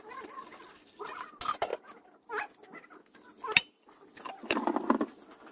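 Chickens clucking on and off, with scattered sharp clicks; the loudest sound is a single sharp click about three and a half seconds in.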